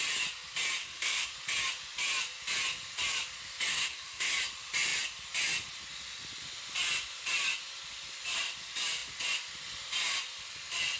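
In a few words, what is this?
hand tool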